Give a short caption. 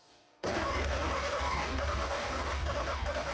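Ford Ranger 2.3 L turbodiesel (Mitsubishi 4D55) being started and struggling to run.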